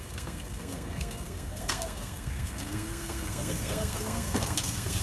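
Busy street-food stall ambience: indistinct voices and a few sharp clicks of utensils at the griddle over a steady low rumble.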